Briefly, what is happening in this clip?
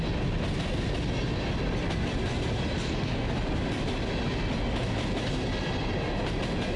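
Open-top freight cars rolling past close by: a loud, steady rumble of steel wheels on the rails, with a regular clickety-clack as the wheels cross rail joints.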